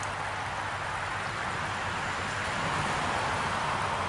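Shallow brook running over rocky riffles, a steady rush of water that grows a little louder partway through, with a steady low drone of highway traffic beneath it.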